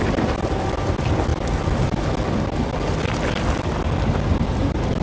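Burning car crackling steadily, a dense patter of small crackles over a continuous rushing noise.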